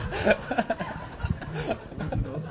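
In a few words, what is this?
laughter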